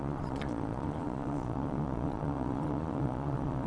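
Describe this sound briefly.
Steady road and engine noise of a moving car, heard from inside the cabin, with a few faint clicks.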